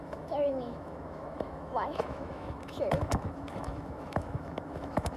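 Children's voices in brief snatches over a steady background hum, with a few sharp knocks and clicks, the loudest a little after the middle.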